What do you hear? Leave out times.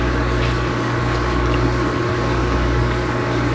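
Steady mechanical hum of a running motor.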